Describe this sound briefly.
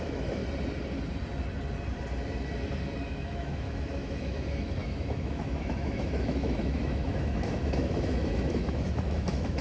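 Freight train covered hopper and tank cars rolling past close by: a steady, loud rumble of steel wheels on the rails, with the clatter of wheels over rail joints.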